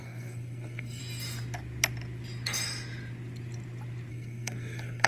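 A few small sharp clicks and clinks of glassware and a plastic squeeze bottle, with two soft rustles, as water is dripped into a test tube in a rack. A steady low hum lies underneath.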